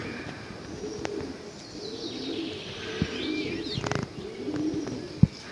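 Pigeons cooing over and over in a zoo aviary, with some higher chirping from small birds in the middle and a sharp click near the end.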